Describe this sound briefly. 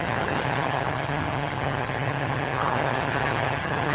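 Hitachi ZX 870-3 high-reach demolition excavator's diesel engine running steadily under hydraulic load.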